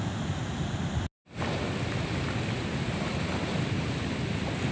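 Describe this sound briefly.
Fast river water rushing below a weir's open sluice gates, heard as a steady, even rush of noise.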